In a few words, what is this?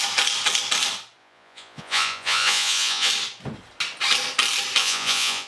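impact driver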